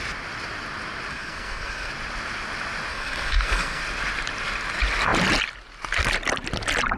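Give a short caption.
Whitewater rapids rushing steadily under a kayak, with splashes against the boat and paddle strokes.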